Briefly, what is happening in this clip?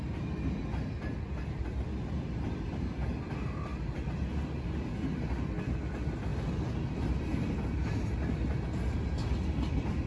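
Canadian National freight train rolling past: the cars make a loud, steady rumble that is heaviest in the low end.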